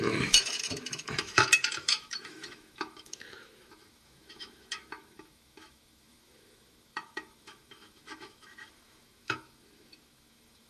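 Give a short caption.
Small metallic clicks, taps and scrapes of hand soldering: the soldering iron tip and copper wire knocking against a metal antenna plate and its connector.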